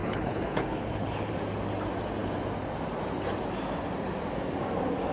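A steady low engine hum under a wash of wind and water noise.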